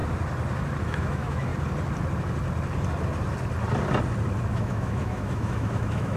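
Twin Mercury 400 outboard engines idling with a steady low hum.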